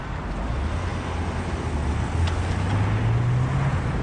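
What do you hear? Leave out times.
Street traffic: motor vehicle engines running and passing.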